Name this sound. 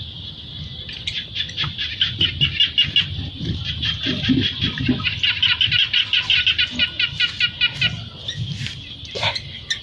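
animal call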